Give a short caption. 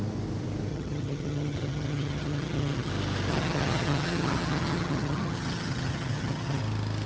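Honda walk-behind gas lawn mower engine running steadily while cutting tall grass.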